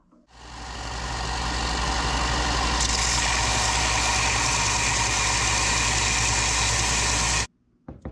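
Wood lathe starting up, its motor rising to a steady hum within about a second and a half. It cuts off suddenly about three-quarters of the way through. A couple of light knocks follow, then a steady machine sound starts again shortly before the end.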